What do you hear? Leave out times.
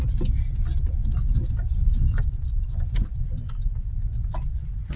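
Chevrolet pickup truck running, heard inside the cab as a steady low rumble.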